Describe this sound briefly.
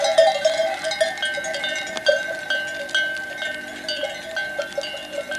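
Many bells on a herd of goats clanking continuously as the animals walk.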